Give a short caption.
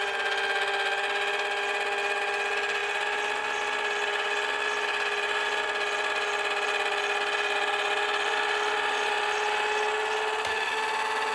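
Crafter's Companion Gemini Go electric die-cutting and embossing machine running, its motor drawing a plate sandwich through the rollers with a steady whine.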